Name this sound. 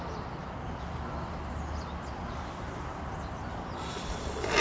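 pipe scraping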